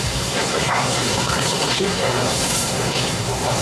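Steady sizzling from a small tabletop hot-stone grill used to sear gyukatsu beef slices, under faint restaurant chatter.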